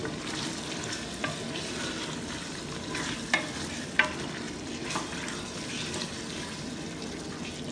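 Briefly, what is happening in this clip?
A wooden spatula stirring beef curry in a metal pressure cooker pot, knocking and scraping against the pot now and then over a steady low sizzle of frying.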